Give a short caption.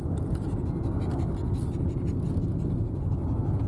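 Steady road and engine noise of a car driving at highway speed, heard inside the cabin: a continuous low rumble.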